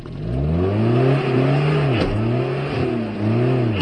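Small 4x4's engine revving hard again and again, its pitch rising and falling, while the vehicle is stuck in deep mud and its wheels spin and fling mud. Two sharp knocks come in, about two seconds in and near the end.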